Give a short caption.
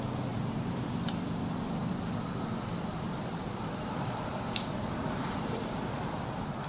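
Rural outdoor ambience.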